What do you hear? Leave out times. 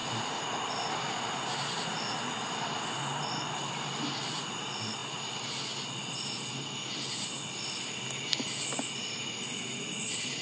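Evening insect chorus: a steady high trilling of crickets.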